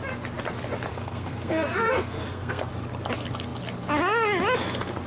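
Newborn boxer puppy whimpering and squealing in several short cries that rise and fall in pitch, the longest about three and a half seconds in.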